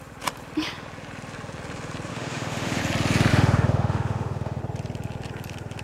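A motor vehicle passing by: its engine swells to a peak a little past halfway through and then fades away. Two short clicks come about half a second and half a second in.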